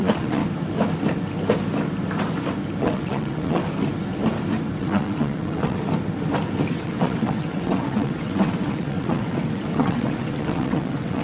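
Hotpoint Supermatic twin tub washing machine running its wash cycle: a steady motor hum with the pulsator churning and splashing the soapy water in the wash tub.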